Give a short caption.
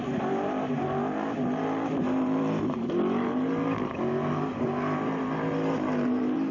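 Holden Commodore engine held at high revs during a burnout, the note wavering up and down as the rear tyres spin.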